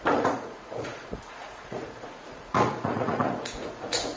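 Foosball game in play on a Fireball table: a series of sharp plastic knocks and clacks as the ball is struck by the figures and the rods are worked. The loudest knock comes near two and a half seconds in, and a quick run of clicks follows near the end.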